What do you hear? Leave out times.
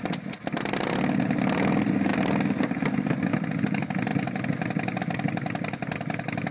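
Custom chopper's 131-cubic-inch V-twin engine firing up and running loud through its chrome exhaust pipes.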